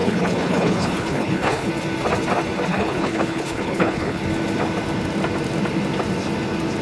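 Cabin sound of a Boeing 737-800 taxiing, heard from a seat over the wing: a steady hum from its CFM56 engines and air system, whose pitch steps up about a second in, with frequent light clicks and rattles from the cabin fittings as the aircraft rolls and turns.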